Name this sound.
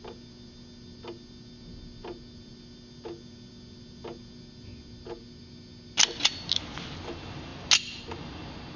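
clock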